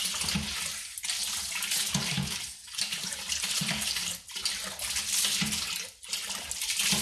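Water gushing from the side spout of a homemade PVC hand pump and splashing into a bucket of water as the plunger is worked. It comes in surges, one with each stroke, about every second and a half.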